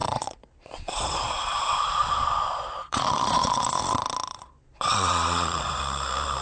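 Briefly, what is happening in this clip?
A man snoring: four long rasping breaths with short pauses between them, the last a steady low buzzing snore.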